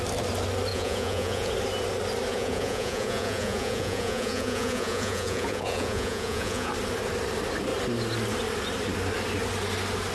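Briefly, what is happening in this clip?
Honeybees buzzing in a steady hum, many of them flying over an opened hive.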